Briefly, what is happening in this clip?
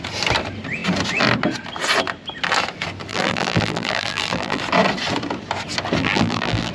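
Rigid 1-inch pink foam insulation board squeaking, crunching and scraping against the aluminum hull as it is pressed and worked down into the floor of a jon boat: a run of irregular short rubs and crunches.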